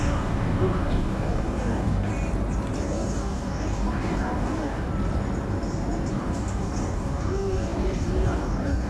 Škofa Maksimiljana Držečnika, Partizanska cesta, Maribor, Slovenia - corners for one minute
one minute for this corner: Škofa Maksimiljana Držečnika and Partizanska cesta